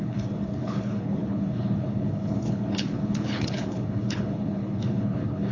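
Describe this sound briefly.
Plastic lacing cord scraping and rustling as it is pulled through plastic pony beads, with scattered light clicks of the beads, over a steady low hum.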